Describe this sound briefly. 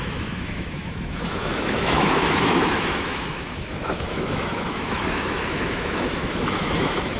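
Small sea waves breaking and washing up a sandy shore, with two louder surges.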